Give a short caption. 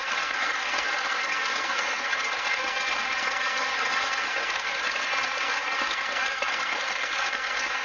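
Audience applauding steadily, a dense even clapping that holds its level throughout.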